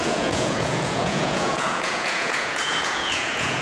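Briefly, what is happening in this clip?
Sound of a kickboxing bout in a sports hall: many voices shouting over one another, echoing, with repeated thuds from the fighters in the ring.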